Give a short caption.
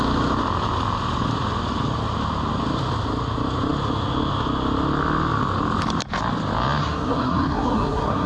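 Yamaha TT-R230 dirt bike's single-cylinder four-stroke engine, fitted with a Big Gun aftermarket exhaust, running on and off the throttle as the bike is ridden.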